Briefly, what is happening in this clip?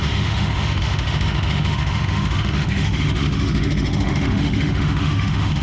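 Ford Mustang GT's cammed three-valve 4.6-litre V8 with a Pypes exhaust, running loudly at low revs as the car pulls away slowly.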